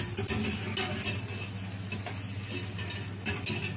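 A utensil clinking against a speckled enamel pot while freshly fried zalabia dough balls are stirred into sugar syrup, about half a dozen sharp separate clinks. A faint sizzle runs underneath.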